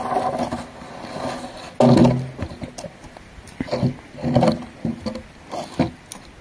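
A long wooden beam dragged scraping over dry, stony ground, then dropped with a loud thud about one and a half seconds in, followed by scattered footsteps and small knocks on the gravel.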